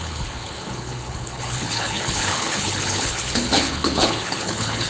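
Red spice paste, thinned with a little water, sizzling in a steel wok while a metal spatula stirs it. The sizzle grows louder about two seconds in, and two sharp spatula scrapes against the wok come about four seconds in.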